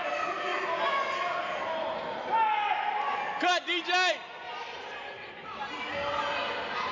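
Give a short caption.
Basketball bouncing on a hardwood gym floor, with scattered sharp strikes, against a steady mix of shouting voices from players and spectators, all echoing in a large gym.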